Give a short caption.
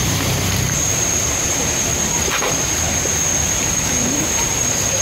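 Forest insects trilling in one steady, unbroken high-pitched tone.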